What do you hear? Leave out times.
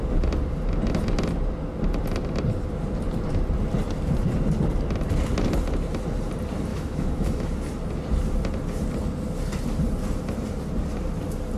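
Inside a KiHa 40 diesel railcar under way: a steady drone of the diesel engine and wheels rumbling on the rails, with a steady hum and scattered clicks and knocks.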